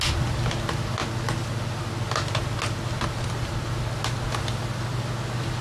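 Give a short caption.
Scattered clicks and knocks of a Samsung RF511 laptop's plastic case being handled, turned over and set down on a rubber bench mat.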